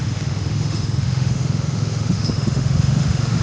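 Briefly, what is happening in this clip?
A steady low engine drone, with faint short high chirps scattered over it.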